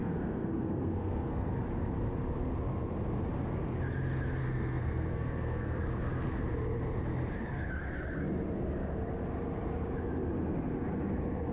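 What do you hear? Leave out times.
Go-kart engine running hard under racing load, with tyres squealing through the corners.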